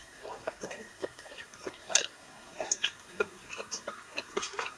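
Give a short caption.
Close-miked chewing and lip smacking of a person eating braised pork humba: many short, wet mouth clicks.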